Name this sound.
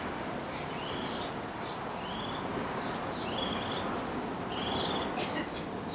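goldfinch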